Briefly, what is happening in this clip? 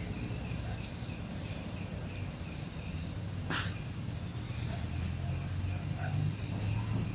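Crickets chirping in a steady, evenly pulsed high trill, with a few faint ticks and a low hum underneath.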